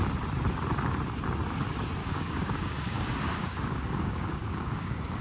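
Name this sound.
ocean waves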